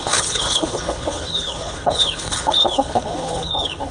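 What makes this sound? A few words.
chicken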